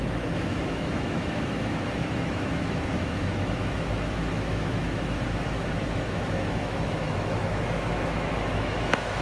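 CNC vertical turning center running behind its enclosure: a steady machine hum with several low tones under a hiss. One sharp click about eight and a half seconds in.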